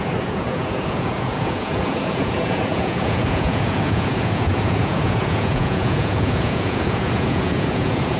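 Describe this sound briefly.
Steady rushing, bubbling water noise from aerated concrete fish-rearing tanks.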